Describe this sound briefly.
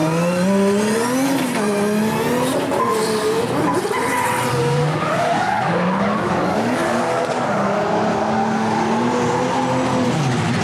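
Drift cars on track: engines revving up and down again and again as the throttle is worked, over a long, steady squeal of sliding tyres.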